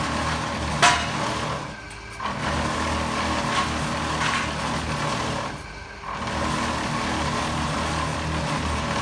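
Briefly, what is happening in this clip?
Drum concrete mixer running steadily.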